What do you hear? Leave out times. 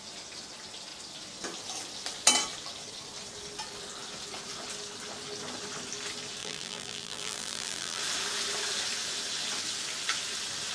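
Hot oil sizzling steadily in a pan as food fries.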